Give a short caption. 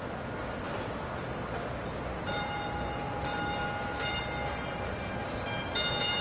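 PCC streetcars running on street track.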